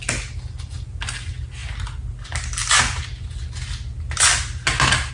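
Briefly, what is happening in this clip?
Handheld tape runner drawn in short strokes across card and acetate, laying down adhesive tape.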